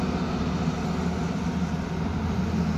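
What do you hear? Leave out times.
Tata Hitachi Zaxis 220 excavator's diesel engine running steadily under working load as it shifts stones.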